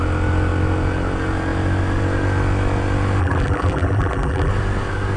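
Yamaha 125 motorcycle's single-cylinder four-stroke engine running at a steady speed while being ridden, with a constant low drone.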